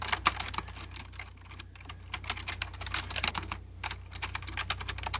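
Typing on a Matias Quiet Pro keyboard: a quick, uneven run of key clicks from its dampened Alps-type switches, over a faint low hum.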